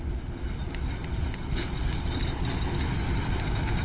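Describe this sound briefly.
060-DA1 diesel-electric locomotive with a Sulzer diesel engine running as it passes: the sound grows louder as it draws near and fades as it moves away. While it is closest, wheels click repeatedly over the rail joints.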